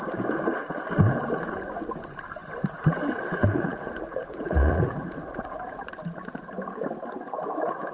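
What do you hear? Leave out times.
Underwater sound over a rocky reef: a steady crackling clatter of small rocks rolled across the sea floor by the current and tide.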